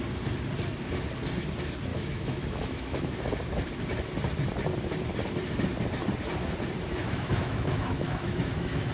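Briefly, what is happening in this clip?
A THN/NKF diesel railcar train running along the track, heard from an open carriage window as a loud, steady, low rumble of engine and wheels on rail.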